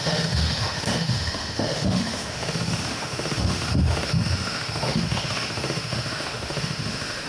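Hand-cranked Atlas 150 pasta machine turning, its steel rollers rumbling unevenly with light knocks as a sheet of shebakia dough is rolled thinner on thickness setting 3.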